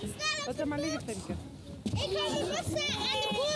Cadzand, Nederlands - Children playing in a boat
During a very sunny sunday afternoon, children playing in a big pirates boat.